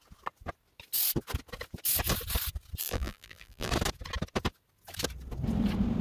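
Blue paper shop towels rubbing and wiping over a painted steel gas tank, with irregular knocks and rustles as the tank and funnel are handled on the workbench. About five seconds in, a steady low hum sets in.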